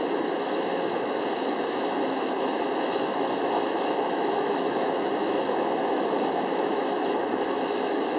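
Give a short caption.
Metro-North M8 electric multiple unit standing at a station platform, its onboard equipment giving off a steady whirring hum.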